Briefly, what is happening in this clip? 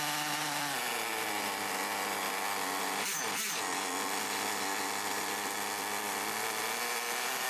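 Small two-stroke nitro glow engine of an RC monster truck idling.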